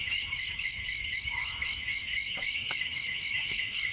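Dense night chorus of insects, a steady high-pitched shrill with one call pulsing about four times a second, and a few faint ticks.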